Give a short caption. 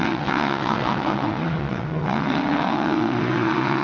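Monster truck engine run hard under throttle, loud.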